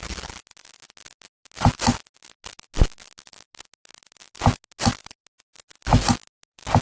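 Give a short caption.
Computer mouse clicking: a series of sharp clicks, most in quick pairs like double-clicks.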